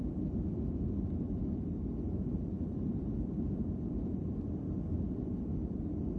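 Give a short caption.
Steady cabin noise of a Boeing 737-300 taxiing, its CFM56 jet engines at low thrust, a low rumble with a steady hum.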